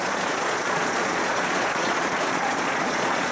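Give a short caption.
A large audience applauding steadily, loud and sustained.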